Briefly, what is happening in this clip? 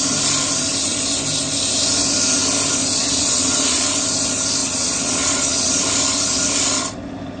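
Wood lathe running with a steady hum while the spinning wood is sanded, a continuous rubbing hiss.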